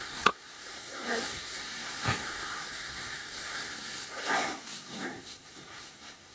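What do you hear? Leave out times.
Garden hose spray hissing steadily against a plastic pallet.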